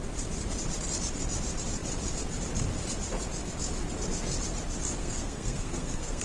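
Salt, pepper and paprika sprinkled by hand onto raw chicken breast slices and a plastic cutting board: a faint, fine patter of falling grains.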